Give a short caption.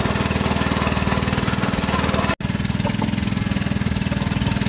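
Small air-cooled petrol engine of a wooden fishing boat running steadily while the boat is under way, with a wash of wind and water.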